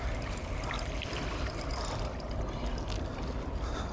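Steady outdoor water and wind noise, heaviest in a low rumble, with a few faint ticks about a second in.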